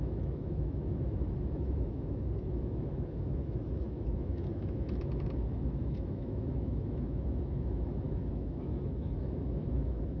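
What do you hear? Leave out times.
Steady low roar of an airliner's jet engines and rushing airflow, heard from inside the passenger cabin in flight.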